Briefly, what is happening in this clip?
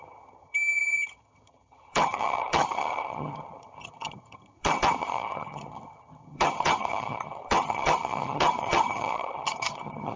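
Shot timer's start beep, a short steady tone.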